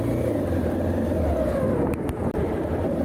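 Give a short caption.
Street traffic.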